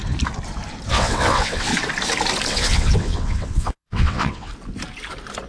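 Water trickling and splashing as a cast net and its line are hauled in over the side of a small boat. The sound breaks off for a moment about three and a half seconds in.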